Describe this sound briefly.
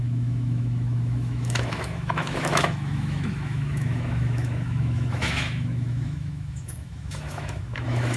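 Scattered knocks and rattles of a plastic toy push walker as a baby grabs and turns its wheels, over a steady low hum.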